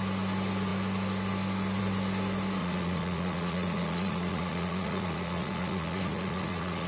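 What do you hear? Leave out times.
Early-1970s V-Zug Adora 4 washing machine tumbling wet laundry in its drum during a wash: a steady motor hum over a rushing noise.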